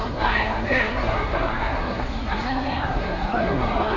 麥當勞-高雄新大勇店, Yancheng Dist., Kaohsiung City - In the fast food restaurant
In the fast food restaurant(McDonald's )